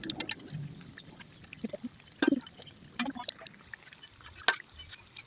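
Vegetable fritters deep-frying in hot oil in a wok, the oil sizzling with scattered crackling pops. A few sharper clicks from the metal spatula against the wok as the fritters are turned.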